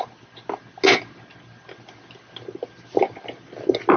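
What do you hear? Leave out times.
Irregular clicks, taps and crinkles of hands handling plastic packaging.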